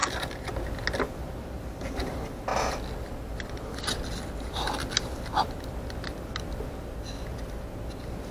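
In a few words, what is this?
plastic parts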